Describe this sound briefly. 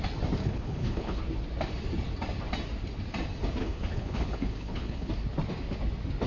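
Indian Railways passenger coach rolling over rail joints, heard from an open coach door: a steady low rumble with irregular clickety-clack of the wheels.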